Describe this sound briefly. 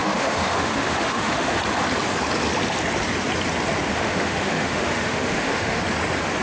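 Small forest creek running over mossy rocks and little cascades: a steady rush of water.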